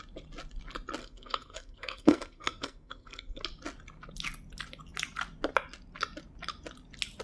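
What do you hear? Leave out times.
Close-miked chewing of a chocolate-glazed donut topped with M&M candies, with many small sharp clicks and crunches throughout.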